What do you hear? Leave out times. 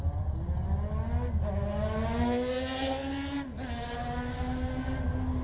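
Classic muscle car, a first-generation Pontiac Firebird, pulling away with its engine rumbling.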